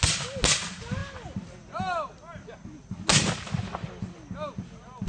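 A ragged volley of black-powder musket fire from a line of reenactors: three shots in under a second, then single shots about two and a half and four and a half seconds in.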